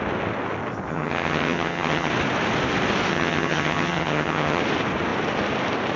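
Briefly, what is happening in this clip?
Steady rushing of wind over the microphone mixed with skis sliding through powder snow as a kite pulls the skier along.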